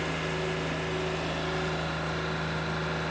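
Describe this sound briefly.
Portable bandsaw mill's engine running steadily under load while its band blade saws through an English walnut log.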